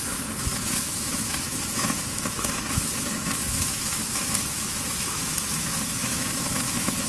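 Chuck eye steaks sizzling on the grate of a Weber charcoal kettle grill over hot coals: a steady searing hiss with small crackles, which cuts off abruptly near the end.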